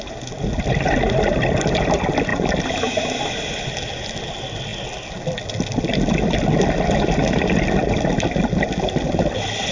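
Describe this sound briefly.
Scuba diver's regulator breathing, recorded underwater.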